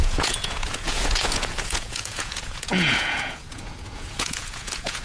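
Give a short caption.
Footsteps crunching over dry desert ground and brush.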